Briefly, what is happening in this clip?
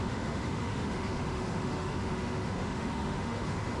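John Deere S780 combine and the tractor pulling its grain cart running together while the combine harvests corn and unloads on the go: a loud, steady machinery drone with several held tones over a deep rumble.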